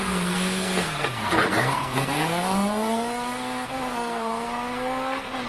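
BMW 3 Series (E36) rally car's engine at full stage pace. The revs drop sharply in the first second and a half, then climb back and hold as the car pulls away. The sound cuts off suddenly at the end.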